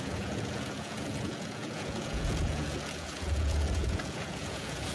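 Tofaş car engine heard from inside the cabin: the revs drop sharply at the start as the driver eases off with a hand on the gear lever. After that it runs at low revs, with short louder low surges about two seconds in and again about three seconds in.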